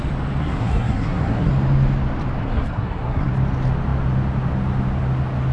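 Road traffic: a vehicle engine droning steadily over continuous tyre and road noise.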